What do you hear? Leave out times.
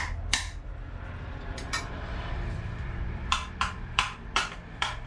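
Hammer strikes tapping out the side knockouts of a metal electrical back box: sharp metallic knocks in short runs.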